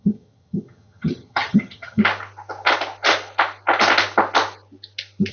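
Muffled low thumps repeating about twice a second, the kind of drum-like beat heard through this recording. Through the middle comes a cluster of sharper, hissy rustling or scraping noises, over a faint steady hum.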